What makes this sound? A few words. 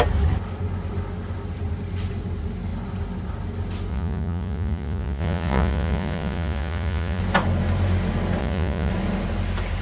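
engine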